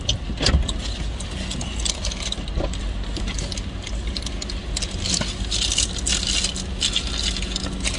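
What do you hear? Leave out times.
Paper sandwich wrapper crinkling and rustling in the hands, with scattered clicks and taps, over a steady low rumble inside a car.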